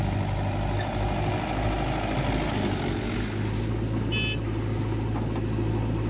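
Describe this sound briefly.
Diesel engines of a JCB 3DX backhoe loader and a Swaraj tractor running steadily while the backhoe digs earth and loads it into a tractor trolley.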